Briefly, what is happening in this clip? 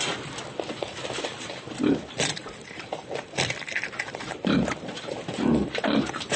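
A nutria gnawing and chewing a raw carrot close up, with sharp crunching bites at irregular intervals.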